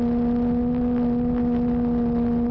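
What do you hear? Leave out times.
Steady electrical buzz with overtones on the dash-camera audio, over a continuous low rumble of highway traffic and idling cars.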